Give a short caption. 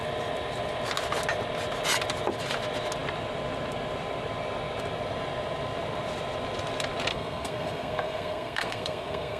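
A chef knife tapping and scraping as food is cut on a cutting surface and pushed onto a metal plate: scattered sharp knocks, several in quick clusters, over a steady low hum.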